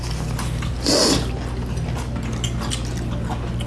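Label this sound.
cutlery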